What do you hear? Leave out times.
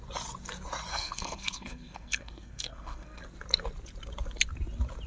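Close-miked eating of spicy instant noodles: chewing and slurping.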